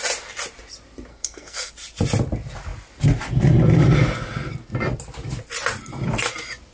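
Cleaver knocking on a wooden chopping board as raw pork is sliced thinly, a series of irregular knocks. A rough, rasping noise runs for about a second starting three seconds in.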